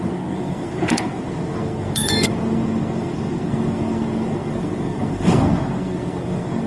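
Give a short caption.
Diesel engine of a Volvo EC210 long-reach excavator running steadily while it loads onto a low-bed trailer, with a handful of sharp knocks and clanks.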